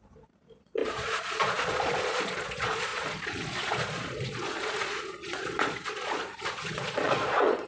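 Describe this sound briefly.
Dry roasted dirt crumbled by hand and dropped into a basin of shallow water: powdery sifting, soft splashing and sloshing in uneven bursts.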